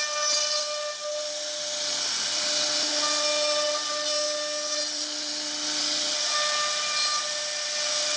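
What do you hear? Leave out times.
CNC router spindle running with a steady high whine while its bit carves a relief pattern into a wood panel, over the hiss of the cut.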